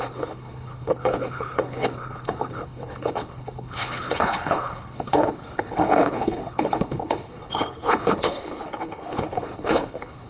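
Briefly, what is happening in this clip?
Plastic interior trim cover of a BMW E90 being pried and handled with a trim tool: irregular sharp clicks and knocks, with scraping and rubbing in between, as the cover and its clips are worked loose and fitted.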